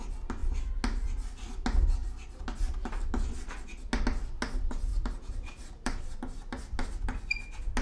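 Chalk writing on a chalkboard: a quick, irregular run of short scratching and tapping strokes as words are written out.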